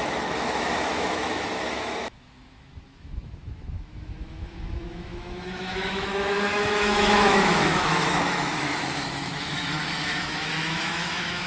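A loud, even rushing noise cuts off suddenly about two seconds in. Then a pack of go-kart engines approaches and passes, their pitch rising and then falling, loudest about seven seconds in, with engines still running after.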